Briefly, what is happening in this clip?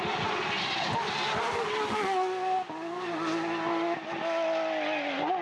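Porsche 911 GT3 rally cars' flat-six engines revving hard through corners on a tarmac stage, several passes in turn. The pitch climbs and drops with each gear change and lift off the throttle.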